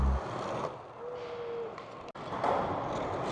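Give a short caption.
Skateboard wheels rolling on a smooth concrete floor.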